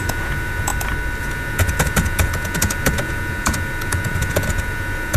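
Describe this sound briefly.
Typing on a computer keyboard: irregular key clicks at an uneven pace, over a faint steady hum.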